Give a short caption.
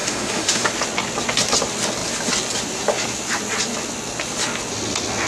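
Bichon puppies moving about on bedding and a cardboard box: scattered small clicks, taps and rustles.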